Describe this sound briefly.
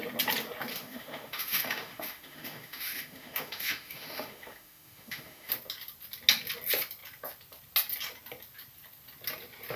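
Plastic exercise wheel spinning under a running sugar glider, making a fast, continuous clicking in spells, with short lulls where the running eases.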